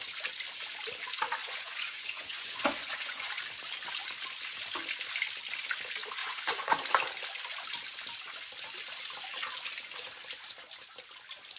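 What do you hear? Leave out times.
Water trickling and splashing steadily.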